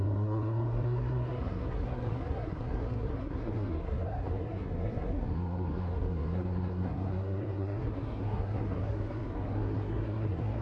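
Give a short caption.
Vehicle engine running at road speed under a steady rush of wind and road noise.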